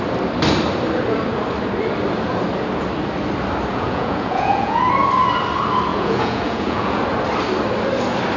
Gallus, Frankfurt, Deutschland - frankfurt, main station, sbahn department
At the main station s-bahn tracks. The sound of the tunnel reverbing atmosphere and an announcemnt.